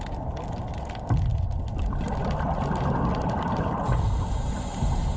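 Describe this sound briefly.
Underwater sound of a scuba diver's breathing through the regulator: irregular rumbling, gurgling swells of exhaled bubbles over steady water noise.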